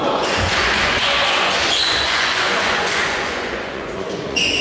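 Volleyball match noise in a sports hall: a mix of players' and spectators' voices and court sounds. A short whistle blast comes near the end.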